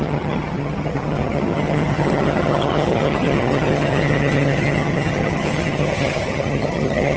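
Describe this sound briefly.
Motorcycle engine running under way with road and wind noise, traffic around, and a vehicle horn sounding briefly.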